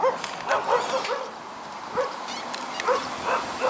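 A dog yapping, about nine short high yaps at uneven intervals with a pause around the middle.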